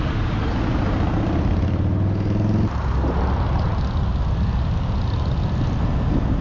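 Car engine and tyre noise while accelerating. The engine note rises for about three seconds, then drops suddenly, and steady road noise carries on.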